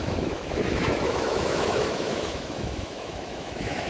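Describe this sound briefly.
Small waves breaking and washing up a sandy beach.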